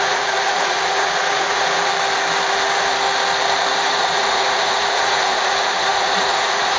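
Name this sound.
CNC router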